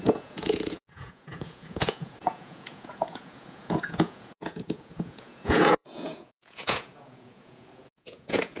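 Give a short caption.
A string of short handling sounds: a wooden lid knocking onto a ceramic butter dish, packaging tearing and rustling, and a snack bag emptied into a clear plastic container, with sharp taps and clicks throughout.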